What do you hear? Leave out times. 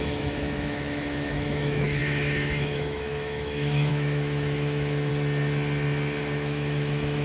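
Small boat's outboard motor running steadily at an even pitch as the boat travels along.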